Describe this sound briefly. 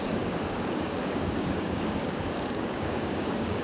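Steady rushing noise of flowing creek water.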